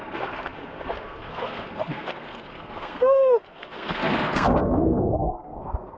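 Sea water sloshing and splashing around a person standing chest-deep in the sea, with a louder splash about three and a half seconds in as water pours over his head and face. A short pitched sound with a falling-then-rising arc is heard about two and a half seconds in, and after the splash the sound turns muffled, as with water over the microphone.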